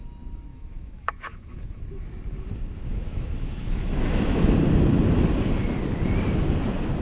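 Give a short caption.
Wind rushing over the camera microphone in flight on a tandem paraglider: a loud, low, gusting rumble that swells and dips.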